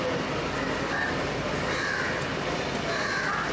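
A bird giving harsh, hoarse calls, about four of them roughly a second apart.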